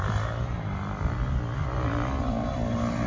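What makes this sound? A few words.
dirt bike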